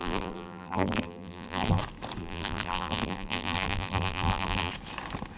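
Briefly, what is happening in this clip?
Paper wrapping of a mailed package being torn open and crumpled by hand: irregular crackling rips and crinkles.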